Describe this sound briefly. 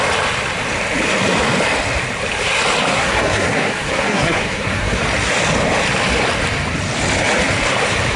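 Small sea waves breaking and washing up on a sandy shore.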